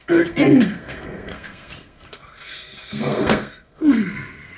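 A woman's wordless vocal sounds: short exclamations that fall in pitch, about half a second in and again about four seconds in. Between them a breathy rush of air builds to a sharp, loud burst about three and a half seconds in.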